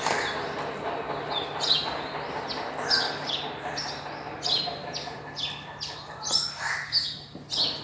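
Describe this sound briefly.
Small birds chirping in many quick, short, high calls, over a steady low machinery hum.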